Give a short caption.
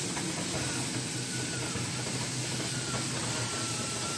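CNC oxy-fuel cutting torch blowing a steady hiss as its oxygen jet burns a kerf through thick steel plate.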